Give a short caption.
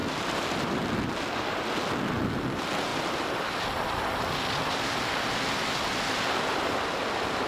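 Steady, loud wind rush over an onboard camera's microphone on a low-flying RC model plane, with the plane's motor and propeller running underneath it.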